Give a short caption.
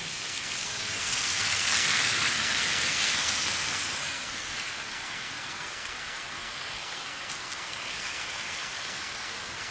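Steady hiss of heavy, wet falling snow and slush.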